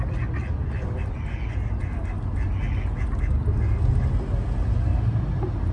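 Mallard ducks quacking in a quick run of short calls that stops about three and a half seconds in, over a steady low rumble.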